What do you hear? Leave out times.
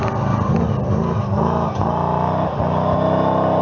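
Rally truck engines running hard on a gravel stage, their pitch rising and falling with the revs and gear changes.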